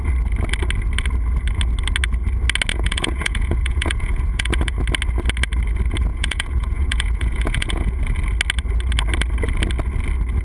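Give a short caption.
Wind buffeting a mounted action camera's microphone while riding, heard as a constant low rumble.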